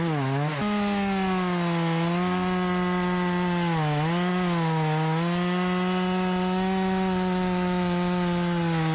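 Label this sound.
chainsaw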